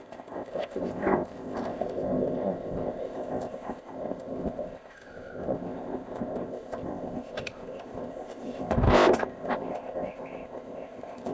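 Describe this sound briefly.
Body-worn camera rubbing and rattling as its wearer moves, with small metal jangles from duty gear and clothing brushing over the microphone.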